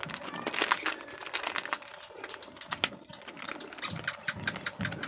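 Crinkling and crackling of a plastic instant-coffee sachet being handled and opened, a quick irregular run of small clicks.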